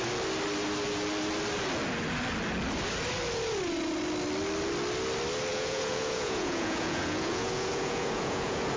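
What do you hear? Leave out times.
Brushless motors and 7-inch three-blade props of an FPV quadcopter, heard from the craft itself: a loud, continuous whine whose pitch rises and falls with the throttle.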